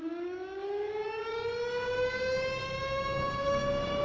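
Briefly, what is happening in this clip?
A siren-like wail winding up: one tone rising slowly in pitch as it fades in from silence and swells in loudness.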